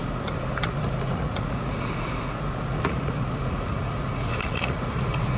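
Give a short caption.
Steady low electric hum of a bow-mount trolling motor holding the boat.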